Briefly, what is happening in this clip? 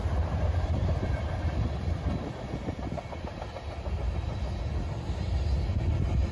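Freight train of covered hopper cars rolling past close by: a steady rumble of wheels on the rails with a running clickety-clack.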